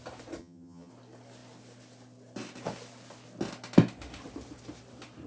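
Plastic packaging rustling and a cardboard box being handled as fan parts are taken out, with scattered clicks and one sharp knock about three and a half seconds in.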